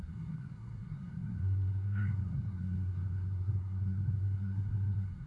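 Low rumble of a car driving on a snow-covered road, heard from inside the cabin: engine and tyre noise. It grows louder about one and a half seconds in, holds for a few seconds, and eases near the end.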